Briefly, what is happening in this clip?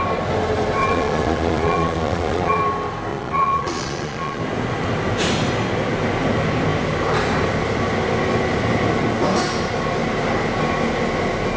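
An EMD SW900 switcher's eight-cylinder 567 diesel engine runs steadily while the locomotive moves on the shop tracks. Sharp clicks and knocks from the wheels and rails come now and then.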